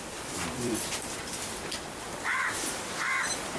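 A bird calling twice in the second half: two short calls about three-quarters of a second apart.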